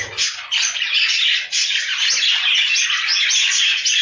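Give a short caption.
A flock of budgerigars chattering and squawking continuously, many birds calling at once in a dense, unbroken stream of quick calls.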